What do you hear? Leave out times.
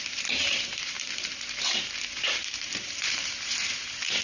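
Fried rice sizzling steadily in oil in a hot pan while a spatula stirs and turns it, with frequent scrapes and knocks of the spatula against the pan.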